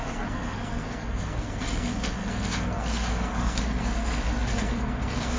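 Gas stove burner running under an aluminium frying pan of oil: a steady low rumble with a faint hiss above it.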